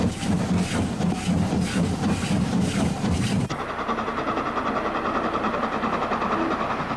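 Wood-burning 4-4-0 steam locomotive working along, its exhaust chuffing in a regular beat with hissing steam. About three and a half seconds in, the sound changes abruptly to a steadier, thinner-sounding running train from an old film soundtrack.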